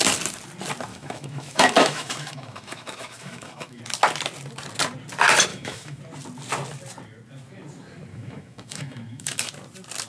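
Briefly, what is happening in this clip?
Handling and opening a Panini Crown Royale basketball card box and its foil-wrapped pack: scattered bursts of crinkling and tearing foil and cardboard, with a few sharp knocks in between.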